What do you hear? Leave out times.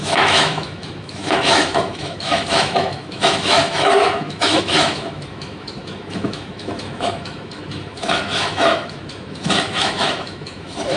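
Kitchen knife cutting tomatoes on a plastic cutting board: irregular knocks of the blade on the board mixed with short scraping strokes.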